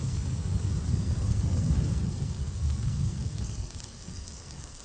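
Grouper fillets sizzling in butter in a cast-iron skillet, a steady fine crackling hiss, with a low rumble underneath.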